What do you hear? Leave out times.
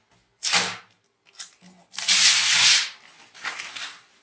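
Clear protective plastic film being peeled off a front-load washing machine's glass door, crinkling and tearing in separate short bursts.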